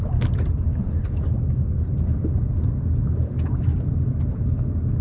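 Wind and water noise around a small boat at sea: a steady low rumble with a few faint ticks.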